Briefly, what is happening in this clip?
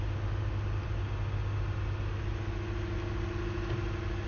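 Truck engine idling steadily close by, an even low hum with a steady tone over it.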